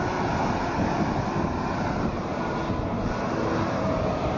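A Mercedes-Benz semi-truck with a loaded trailer passing close by: its diesel engine is running with a steady drone over loud, even road and tyre noise.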